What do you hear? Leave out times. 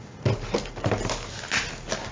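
Trading-card packs being torn open and their foil wrappers crinkled, with the cards handled.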